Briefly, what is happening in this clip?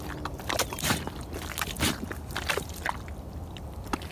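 Rubber boots squelching in wet, waterlogged mud as a foot rocks and presses down into it.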